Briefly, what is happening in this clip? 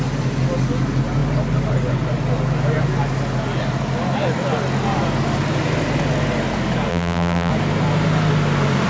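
Lamborghini Gallardo Superleggera's V10 running and blipped several times, its pitch rising and falling, as it pulls away among people talking.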